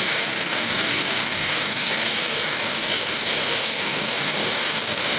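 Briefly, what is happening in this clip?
Waterfall cascading over rock into a pool, a steady rush of falling and splashing water heard close up.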